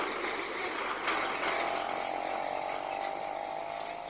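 A tram running on rails: a rattling rumble, joined about a second in by a steady high whine, both slowly fading as it moves away.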